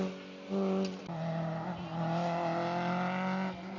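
Rally car engine pulling away hard down the stage: a short burst of revs about a second in, a gear change, then a long steady rise in pitch under full throttle that drops away near the end.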